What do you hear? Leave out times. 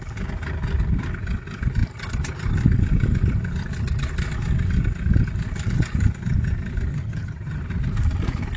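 Small fishing boat's motor running steadily while under way at sea, with wind rumbling unevenly on the microphone.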